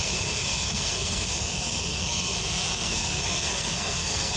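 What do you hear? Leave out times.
Steady high-pitched drone of insects in the forest over a low rumble, with no calls from the monkeys.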